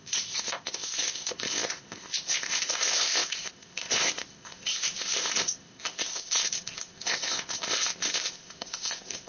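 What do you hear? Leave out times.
Clear plastic packaging and a zip-lock bag crinkling as they are handled, in irregular bursts with short pauses, and a few sharp clicks.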